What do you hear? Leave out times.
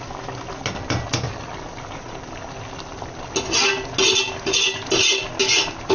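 Metal spoon stirring meat and broth in a metal cooking pot, scraping and clinking against the pot's sides and bottom.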